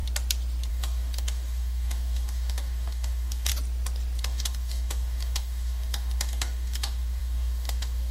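Pen stylus tapping and scratching on a tablet while writing by hand, in irregular small clicks, over a steady low electrical hum.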